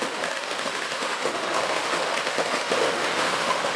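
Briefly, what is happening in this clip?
A long string of firecrackers laid along the kerb going off in a rapid, continuous crackle of bangs.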